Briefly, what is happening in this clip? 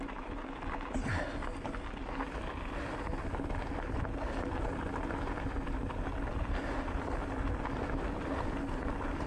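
Bicycle tyres rolling over a gravel dirt road: a steady crunching hiss full of small clicks and rattles.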